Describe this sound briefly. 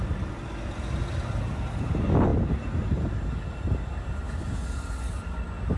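Semi-truck's diesel engine and road noise rumbling, heard from inside the cab while driving, with a steady faint whine and a few low thumps.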